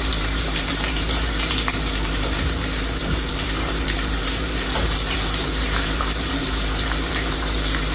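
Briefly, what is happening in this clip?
Floured chicken wings deep-frying in a pot of hot oil: a steady sizzle with fine crackles over a low steady hum.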